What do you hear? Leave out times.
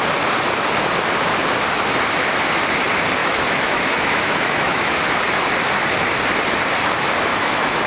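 Steady loud rush of airflow and a powered electric motor and propeller, heard through the onboard GoPro Hero2 of a Skywalker 1900 FPV plane in flight. The sound holds even throughout, with no clear engine pitch standing out of the rush.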